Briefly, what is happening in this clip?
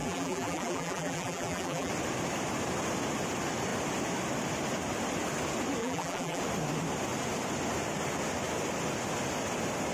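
Muddy river in flood after rain, rushing steadily.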